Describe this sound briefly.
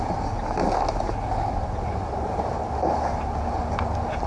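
Boxes and cased guitars being handled and carried, with scattered knocks and bumps as they are picked up and set down, over a steady background hum.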